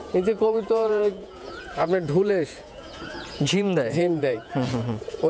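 Domestic pigeons cooing: several drawn-out coos, each rising and falling in pitch.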